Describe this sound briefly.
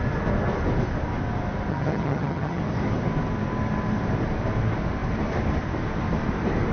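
Running noise inside a JR East 205 series electric motor car under way between stations: a steady rumble of wheels on rail with the hum of its DC traction motors and gears.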